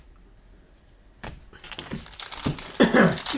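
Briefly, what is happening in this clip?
Clear plastic cellophane wrapper of a 2020 Prizm football cello pack crinkling as it is torn open and pulled off the cards.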